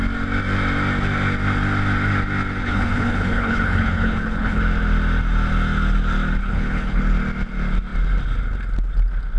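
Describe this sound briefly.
TGB Blade 550 quad's single-cylinder four-stroke engine running under way over a rough track, its pitch falling and rising with the throttle, over a steady rush of tyre and wind noise.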